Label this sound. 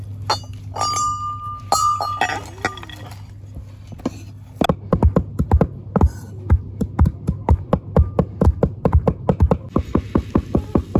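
knife chopping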